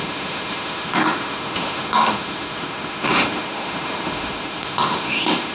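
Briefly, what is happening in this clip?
Cassava balls deep-frying in a wok of oil, with a steady sizzle throughout. A slotted metal spatula turns them and clinks sharply against the pan a dozen or so times, some clinks ringing briefly.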